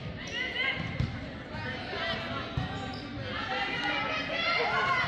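A volleyball being struck in a gym, three sharp thumps about a second apart early in the clip, with raised, excited voices from players and crowd growing louder toward the end.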